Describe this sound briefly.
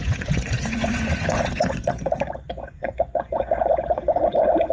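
Water poured from a small plastic potion vial into a plastic toy cauldron (Magic Mixies), a steady splashing gurgle.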